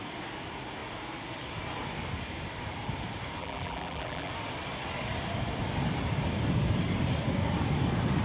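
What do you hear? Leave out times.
Eurofighter Typhoon jets taxiing, their twin EJ200 turbofans running at low taxi power with a steady high whine.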